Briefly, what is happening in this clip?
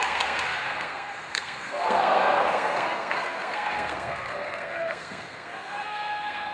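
Ice hockey arena sound: voices and crowd noise over the rink, with sharp clicks and knocks of sticks and puck.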